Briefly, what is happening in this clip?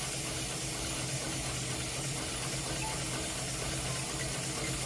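HighTex 71008R heavy-duty automatic rope bar-tacking sewing machine running a programmed stitch cycle to sew two ropes together, a steady hiss over a low motor hum.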